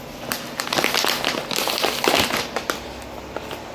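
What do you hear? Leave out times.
A Knorr Pasta Sides packet crinkling as it is handled.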